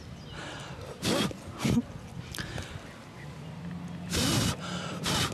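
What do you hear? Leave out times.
A person blowing hard at a dandelion seed head in a series of short, sharp puffs of breath.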